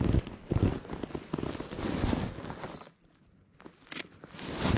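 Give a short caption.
Close handling noise on a body-worn action camera: jacket fabric rustling and irregular knocks and crackly clicks as the wearer's arms and hands move a camera about.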